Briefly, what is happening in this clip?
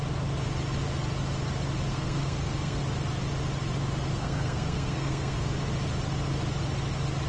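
Helicopter in flight: a steady, loud drone of engine and rotors with a strong low hum, unchanging throughout.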